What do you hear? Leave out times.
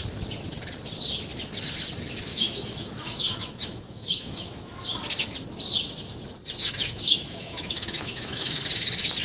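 Pencil scratching on paper in quick, short drawing and hatching strokes: a dense, high-pitched scratchy hiss with brief pauses between runs of strokes.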